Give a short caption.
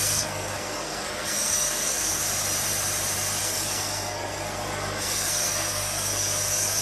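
Neakasa P0 Pro pet grooming vacuum running, its brush head drawn through a cat's fur: a steady motor hum under a strong airy hiss.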